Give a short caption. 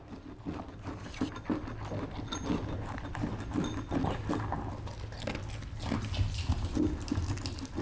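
A dog eating from a bowl on a hardwood floor: a busy run of irregular clicks and knocks as it feeds and the bowl shifts and knocks against the boards.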